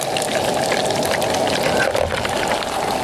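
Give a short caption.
Food frying in a pan: a steady sizzle with many small crackles and pops throughout.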